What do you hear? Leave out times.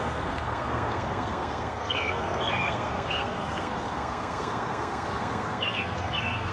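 Freight train rolling by with a steady rumble and wheel noise.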